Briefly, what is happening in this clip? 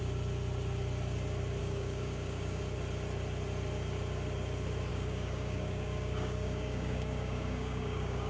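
Engine-driven welder running at a steady idle, just after being started.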